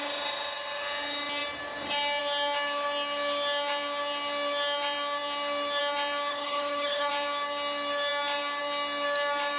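CNC router spindle with a surface planing bit machining a rotating, off-centre wooden blank round on the rotary turning axis: a steady whine from the spindle.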